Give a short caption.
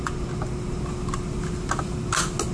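Scattered light clicks and taps of a 2.5-inch SSD being handled and fitted into a NUC's metal drive bracket.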